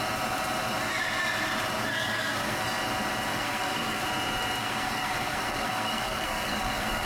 Fangyuan Township, Changhua County - in the Pig workshop
in the Pig workshop, Dogs barking, Feed delivery piping voice, Zoom H6